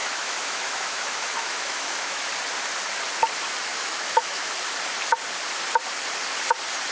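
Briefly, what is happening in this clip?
Chinese cleaver chopping on a wooden board.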